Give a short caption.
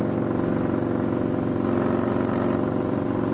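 Harley-Davidson touring motorcycle's V-twin engine running at cruising speed, a steady low drone with road and wind rush.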